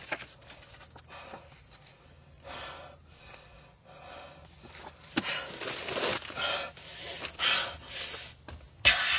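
A woman crying, with irregular gasping breaths that grow louder in the second half.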